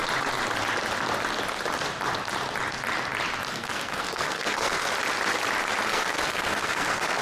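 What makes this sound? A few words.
applause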